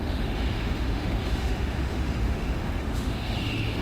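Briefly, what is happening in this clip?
Birds chirping in short bursts over a low, steady rumble from a tank-car freight train that has passed and is slowly fading into the distance.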